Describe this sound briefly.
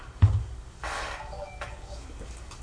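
Handling noise from a Cricut EasyPress 2 heat press and its plastic safety base.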